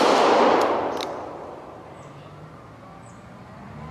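A single shot from a Smith & Wesson Model 547 9mm revolver at the very start. Its report echoes and dies away over about a second and a half, with two faint sharp ticks about a second in.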